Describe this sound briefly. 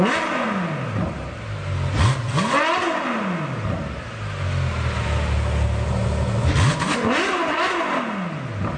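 Ferrari V12 engines free-revving at standstill. First a Ferrari 599 GTO's V12 is blipped and its pitch falls back slowly.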